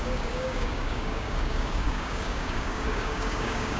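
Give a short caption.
Street ambience: a steady hum of road traffic with a low rumble underneath, and a faint tone that comes and goes.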